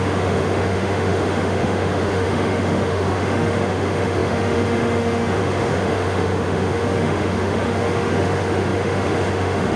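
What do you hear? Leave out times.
John Deere 7800 tractor's six-cylinder turbodiesel running at a steady speed, heard from inside the cab: an even low drone with a constant higher tone over it.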